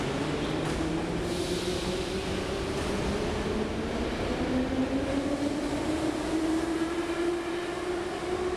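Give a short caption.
Moscow Metro train pulling out of the station. Its traction motors whine in several tones that rise slowly in pitch as it gathers speed, over the steady rumble of the wheels on the rails.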